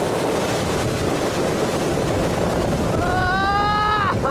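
Steady rush of wind and water with the Centurion Ri230 wake boat running at towing speed. About three seconds in, a voice gives one long whoop lasting about a second.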